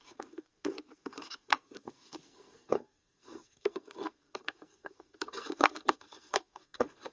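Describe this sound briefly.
Hard plastic vacuum cleaner housing being handled and pushed together on a wooden workbench: irregular clicks, knocks and short scrapes in bunches.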